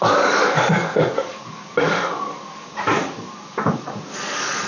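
Shavette straight razor scraping through a lathered beard in a series of short strokes, the longest about a quarter second in and shorter ones near two, three and four seconds in, with a higher hiss near the end.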